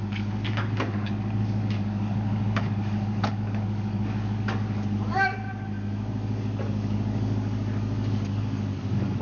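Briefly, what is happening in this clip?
Jeep Gladiator pickup's engine idling steadily.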